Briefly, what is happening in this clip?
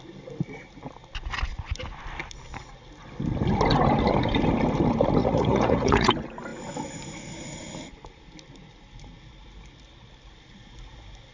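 Scuba diver breathing underwater through a regulator.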